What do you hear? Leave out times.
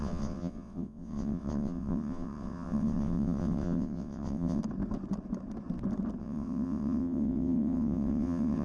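Mountain bike descending a rough forest trail at speed, heard close up from the handlebars: continuous tyre rumble and air rushing past, broken by frequent short clicks and knocks as the bike rattles over roots and rocks.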